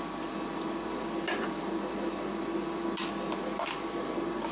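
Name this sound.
tongs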